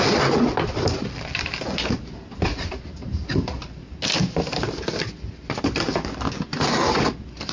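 A cardboard box and its clear plastic insert being opened and handled: irregular rustling, scraping and small clicks of packaging, busiest in the first second.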